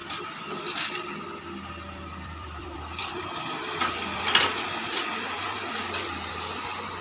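Doosan wheeled excavator's diesel engine running steadily with a steady high whine as it swings and dumps a bucket of soil. Several sharp knocks of metal and soil come through, the loudest a little past halfway.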